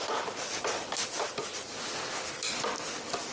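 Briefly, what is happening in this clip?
Scattered light metallic clicks and taps as a T-handle hex wrench turns and loosely runs down the bolts of a motorcycle pannier rack mount.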